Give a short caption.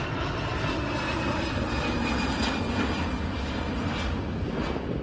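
Twin-engine Airbus A320-family jetliner climbing away just after takeoff, engines at takeoff thrust: a loud jet roar with whining tones that glide steadily downward in pitch as it recedes.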